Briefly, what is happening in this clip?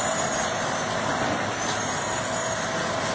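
Vermeer HG8000 grinder's 1,000 hp diesel engine running hard under load while it shreds trees: a loud, steady din of engine and grinding wood.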